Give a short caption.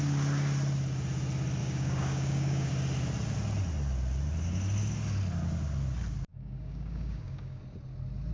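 Ford 6.7 Powerstroke diesel pickup.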